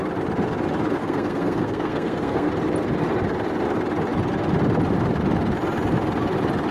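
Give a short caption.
Massey Ferguson 65 tractor engine running steadily under way, heard close to its exhaust stack.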